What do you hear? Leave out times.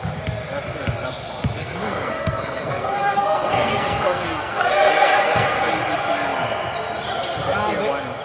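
Indoor volleyball play: repeated sharp slaps of the ball being passed, set and hit, with players shouting to each other, echoing in a large gym.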